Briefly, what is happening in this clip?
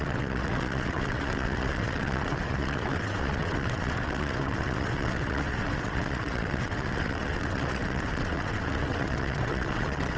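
Steady wind rush and road noise on a camera riding along on a racing bicycle at speed, an even roar with no breaks.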